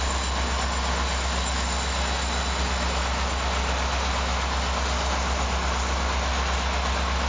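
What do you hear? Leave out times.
GO Transit diesel-electric locomotives running at close range past the platform.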